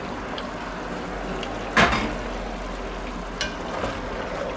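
Stew sizzling in a cast-iron Dutch oven while a wooden spoon stirs it. There is one sharp knock about two seconds in and a few lighter clicks.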